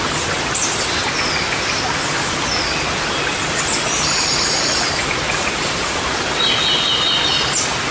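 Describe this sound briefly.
Forest ambience: birds chirping and trilling at irregular intervals over a steady background hiss.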